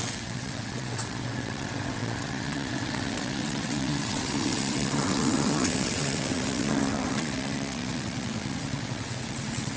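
Road traffic: the steady low rumble of vehicle engines running nearby, swelling a little midway, with one faint click about half a second in.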